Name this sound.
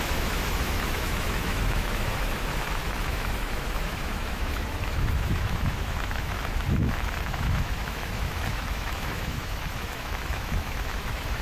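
rushing water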